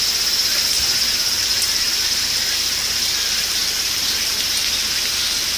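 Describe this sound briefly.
Outdoor background of insects droning steadily at a high pitch.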